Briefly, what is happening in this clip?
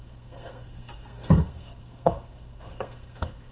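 Scattered clicks, scrapes and knocks of hands working on a car's Harman Kardon amplifier and its metal housing: tools at screws, the unit being shifted and its wiring harness connectors handled.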